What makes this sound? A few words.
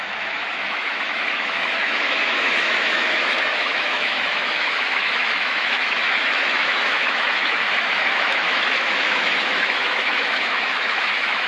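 stream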